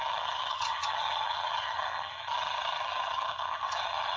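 Light clicks and scrapes of hard plastic as the Don't Take Bandit's Bones dog toy and its bone bowl are handled: a couple about a second in and one near the end. They come over a steady, wavering high hum.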